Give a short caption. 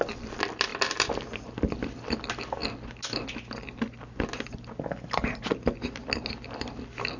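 Close-miked chewing and crunching of profiteroles topped with sliced almonds and chocolate chips: a dense, irregular crackle of crisp bits breaking between the teeth.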